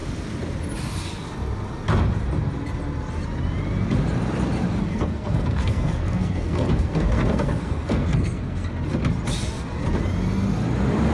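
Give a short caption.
Diesel garbage truck running.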